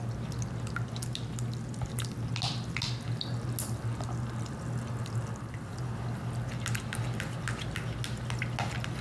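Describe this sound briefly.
Silicone spatula stirring a thin, wet yogurt, egg-yolk and milk batter in a glass bowl: soft wet squishing with scattered light clicks and taps of the spatula against the glass. A steady low hum runs underneath.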